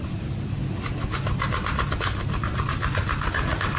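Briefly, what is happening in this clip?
A small pointed tool scraping and crushing pressed eyeshadow in its palette pans.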